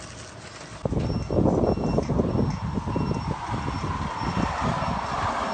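Wind rumble and handling noise on a phone's microphone, starting suddenly about a second in and running on as a rough, fluctuating rumble.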